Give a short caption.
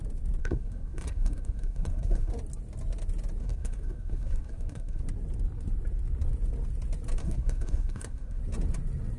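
Steady low rumble of a moving vehicle on the road, with frequent small knocks and rattles scattered through it.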